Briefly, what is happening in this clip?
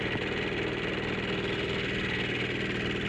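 A small fishing boat's engine running steadily while the boat is under way, an even, unchanging engine note.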